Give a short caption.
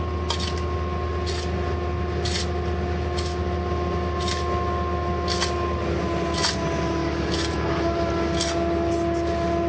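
Case CX160 excavator running, heard from inside the cab: the diesel engine and hydraulics hum steadily, with a whine that shifts pitch slightly a few times as the controls are worked.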